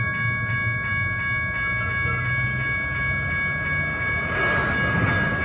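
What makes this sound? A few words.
crossing bell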